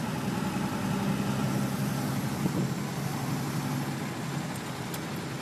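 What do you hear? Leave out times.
Willys-Knight sleeve-valve engine pulling the car along, heard from inside the open cabin with road and wind noise.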